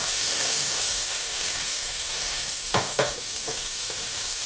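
Sliced red onion and spring onion stems sizzling steadily in oil in a wok over medium-low heat, being fried until fragrant. A wooden spatula stirs them and knocks against the pan a few times a little after halfway.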